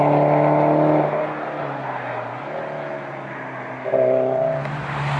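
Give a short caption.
Subaru Impreza rally car's turbocharged flat-four engine pulling hard up through the gears at full throttle, its note climbing and dropping back at each gear change, over and over.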